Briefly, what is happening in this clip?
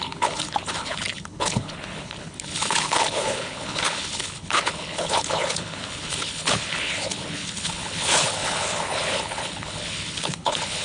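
Sand-cement chunks being crumbled and squeezed by hand in a basin of water, giving irregular crunching and crackling with wet squishing.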